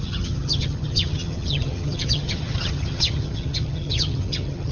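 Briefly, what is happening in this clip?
Small birds chirping over and over in short, high calls.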